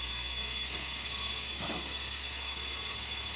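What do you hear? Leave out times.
Small motors of a Sherline CNC cam-grinding machine running steadily: a high whine and hiss.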